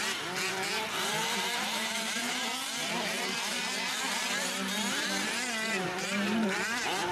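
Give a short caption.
A pack of 1/5-scale gas RC trucks racing, their small two-stroke engines revving up and down over one another.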